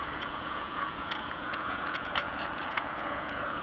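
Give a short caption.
Older farm tractor's engine running steadily under way, with frequent small rattles and knocks from the machine as it travels.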